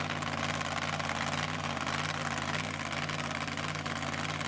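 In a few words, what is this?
car engine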